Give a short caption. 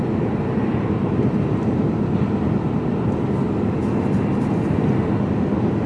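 Diesel engine of an HGV container truck running at a steady cruise, with road noise, heard from inside the cab.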